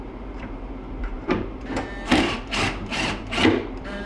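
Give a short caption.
Makita cordless drill/driver driving a screw.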